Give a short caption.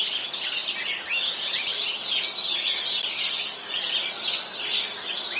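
A dense chorus of many small birds chirping continuously, with rapid short high chirps overlapping one another.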